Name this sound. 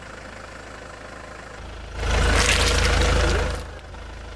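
car tyre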